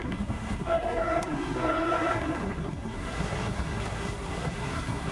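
Wind buffeting the microphone, with an approaching NJ Transit train's air horn sounding one chord of just under two seconds about a second in.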